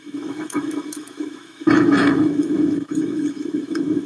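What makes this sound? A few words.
wind and rain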